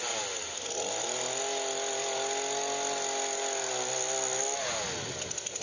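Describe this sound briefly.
Titan TTL759CHN 40 cc two-stroke petrol chainsaw running: short throttle blips, long runs at high revs and drops back to idle, with a stretch of cutting into a log.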